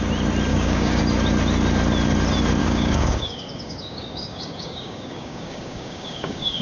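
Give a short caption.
A car's engine and tyres, growing louder as it drives up.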